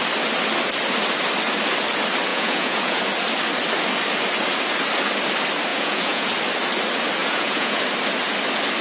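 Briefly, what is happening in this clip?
Steady rain falling, a constant even hiss with an occasional sharp tap of a single drop.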